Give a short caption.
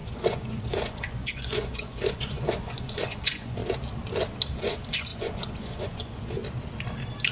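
A person biting into and chewing crispy pan-fried grated-potato pancakes (gamjajeon), close-up crunching.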